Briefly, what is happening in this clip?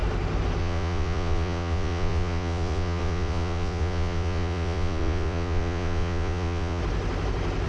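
Heavy vehicle engine idling steadily at a constant pitch.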